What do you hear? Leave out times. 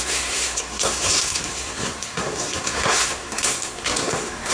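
Origami paper being folded and creased by hand: irregular crinkles and rustles of the paper with soft taps as fingers press the folds flat.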